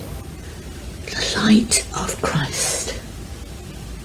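Soft whispering from a woman's voice, starting about a second in and lasting about two seconds.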